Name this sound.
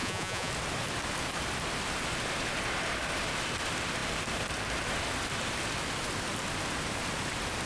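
rain noise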